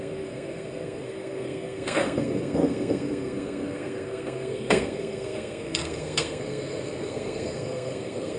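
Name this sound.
hammer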